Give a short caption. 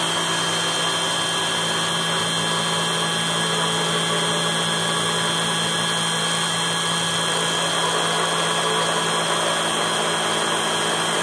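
Desktop CNC engraver (Chinese 1310) spindle running steadily.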